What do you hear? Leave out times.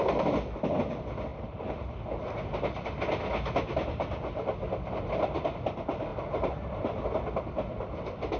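Indian Railways ICF passenger coaches running along the track: a steady rumble of wheels on rail, with clickety-clack and a constant scatter of short clicks and knocks.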